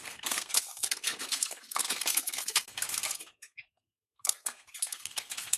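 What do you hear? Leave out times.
Crinkling and crackling of a foil-lined plastic potato chip packet as it is handled and torn open, in long bursts broken by a few short pauses.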